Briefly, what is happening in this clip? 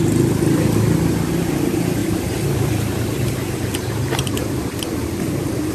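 Street traffic: car engines and tyres passing close by on a city street.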